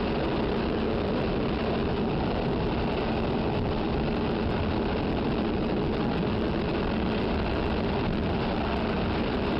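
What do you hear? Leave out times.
Staten Island Railway train running at speed, heard from inside the passenger car: a loud, steady running noise with no breaks or separate knocks.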